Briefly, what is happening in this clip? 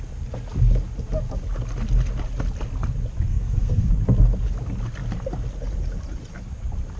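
Kayak on the water.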